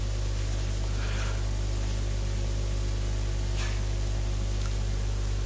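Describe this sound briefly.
Steady electrical hum and hiss from the lectern microphone's sound system.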